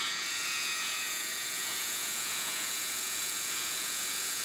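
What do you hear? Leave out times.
Multi-spindle special purpose machine drilling six holes at once in a metal ceiling fan part under servo feed: a loud, steady high-pitched cutting noise over the machine's running hum.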